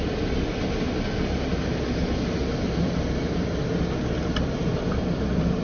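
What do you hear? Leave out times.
Steady car engine and road noise heard from inside the cabin while driving slowly in a line of traffic.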